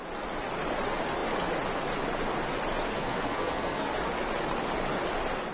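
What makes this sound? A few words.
noise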